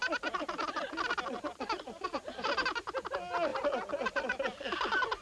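Several voices laughing together, their laughs overlapping.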